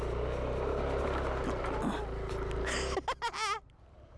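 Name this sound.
motorcycle engine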